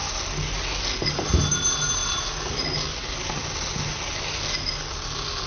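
Rice grains pouring in a thin stream from a swinging cone onto a floor of rice and into small ceramic bowls: a steady, faint hissing patter, with brief high ringing tones from the bowls now and then. A soft thump comes a little under one and a half seconds in.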